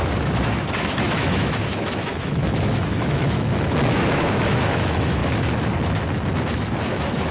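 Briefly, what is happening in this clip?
A dense, continuous rumble of naval gunfire and shell explosions from a shore bombardment, the blasts running together rather than standing apart as separate shots.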